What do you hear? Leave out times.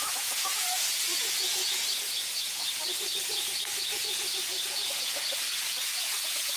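Young chickens clucking faintly, a quick run of soft low clucks.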